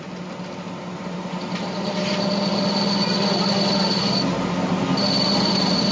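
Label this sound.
lathe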